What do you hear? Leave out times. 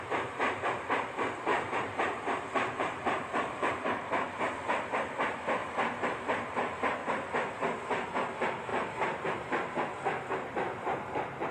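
Manitou & Pikes Peak cog steam locomotive No. 4, an 1897 Baldwin compound, under steam: a steady hiss of escaping steam with a rough exhaust.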